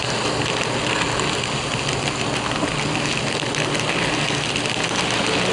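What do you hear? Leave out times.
N scale model train running past on the layout.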